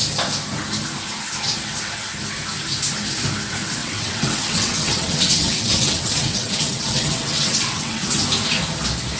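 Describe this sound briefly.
Shower water spraying and splashing steadily, with a few sharper splashes.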